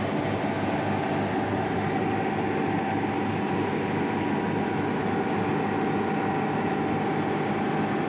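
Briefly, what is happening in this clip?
Tractor engine running steadily at a constant speed, a continuous hum made of several even tones.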